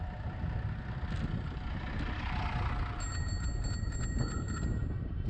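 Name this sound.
bicycle bell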